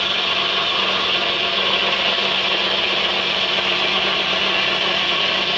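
Circular saw bench, belt-driven by a steam traction engine, cutting steadily through a log. A continuous high whine of the blade in the wood, with a steady low hum underneath.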